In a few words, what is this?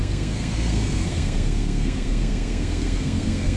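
bus engine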